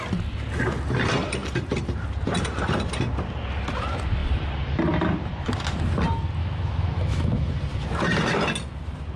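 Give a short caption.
Gear and pawl of a flatbed trailer's cargo-strap winch ratcheting in irregular runs of metal clicks as a strap is worked, over a steady low rumble.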